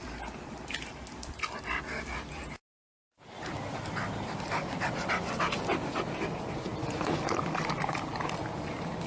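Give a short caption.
Irish wolfhounds panting.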